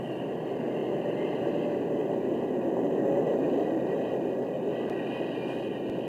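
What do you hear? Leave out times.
Grumman F-14A's twin TF30 turbofan jet engines during a landing and rollout.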